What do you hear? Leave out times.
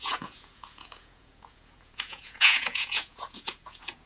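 Paper rustling and crinkling as old documents are handled and leafed through, in several irregular bursts.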